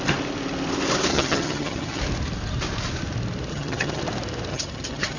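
Charcoal briquettes being handled and set on a grill rack, with a few sharp clicks of briquettes knocking together about five seconds in, over a steady low background hum.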